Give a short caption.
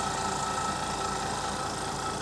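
Ridgid scroll saw running, its motor and reciprocating blade giving a steady hum.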